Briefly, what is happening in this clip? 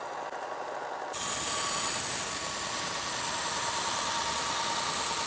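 Eastwood 4" x 36" belt sander running with its belt raised upright, while the edge of a metal piece is ground on the 80-grit belt: a harsh, steady rasp over the motor's hum.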